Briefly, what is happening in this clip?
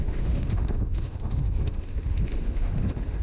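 Mountain bike descending a rough dirt and rocky downhill trail: wind buffeting the helmet-camera microphone, with tyres on dirt and the bike rattling and clattering over bumps and rocks.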